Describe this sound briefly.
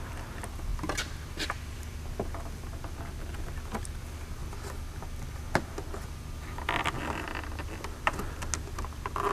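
Old rubber-and-felt beltline weatherstrip being pried and worked loose from a car door's window ledge with fingers and a plastic trim tool: scattered sharp clicks and short bouts of scratchy rubbing and scraping.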